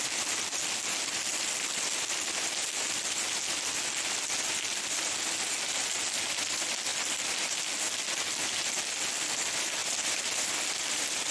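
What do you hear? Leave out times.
Steady rain shower: an even hiss of falling drops, with no let-up.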